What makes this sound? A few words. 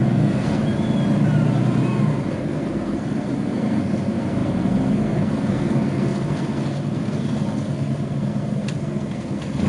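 bus engine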